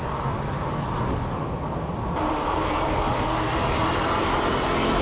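Wind buffeting the microphone and tyre rumble from a fat-tyre e-bike riding along a concrete road. Past the halfway point the rushing noise grows a little and a steady hum joins in.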